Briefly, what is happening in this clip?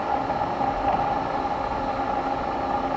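Large engine lathe (American Pacemaker 20x192) running, its tool cutting a groove into the face of a steel hydraulic-cylinder part.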